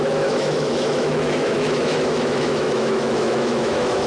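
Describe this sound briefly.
A pack of IMCA stock cars' V8 engines running hard together at racing speed, a steady blend of several engine notes.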